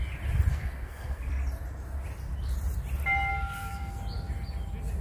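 Low, gusting wind rumble on the microphone, with birds calling in the park trees. About three seconds in, a held, steady tone made of several pitches sounds, breaks off, and comes back near the end.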